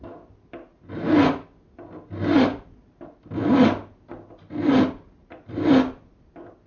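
Saw file cutting across the steel teeth of a 48-inch frame saw blade clamped in a wooden saw vise, shaping the teeth: six even rasping strokes about one a second, each carrying a pitched ring, with light ticks between strokes.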